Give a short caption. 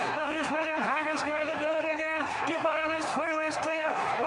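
A racecourse crowd yelling and cheering as the horses run to the finish: many voices at once, some long held shouts, with scattered sharp claps or clicks.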